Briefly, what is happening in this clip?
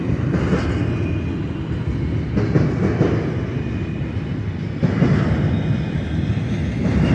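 Double-stack intermodal freight train rolling past: a steady rumble from the container well cars.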